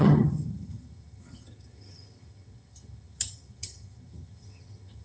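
A dull knock just after the start that fades over about a second, then two short sharp clicks about half a second apart, from a click-type torque wrench set at 60 foot-pounds being pulled on a cylinder head bolt of a 1940 Harley-Davidson UH flathead V-twin during a head retorque.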